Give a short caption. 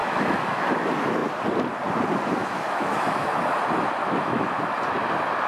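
Steady road traffic noise from cars and trucks on a multi-lane freeway, tyres on pavement.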